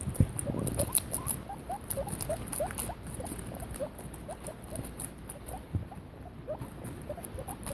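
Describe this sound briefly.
Guinea pigs chewing lettuce.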